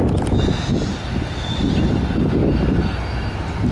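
Wind buffeting the microphone in uneven low gusts, over the low rumble of a slow-moving train in the distance.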